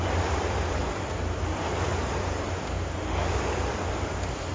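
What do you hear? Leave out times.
Concept2 air rower's fan flywheel whooshing under hard rowing, swelling with each drive stroke and easing on the recovery, over a steady low hum.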